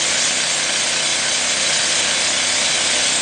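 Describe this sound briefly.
Toku TS 55 pneumatic rock drill hammering steadily as its drill steel bores into rock, a loud, dense, unbroken rattle.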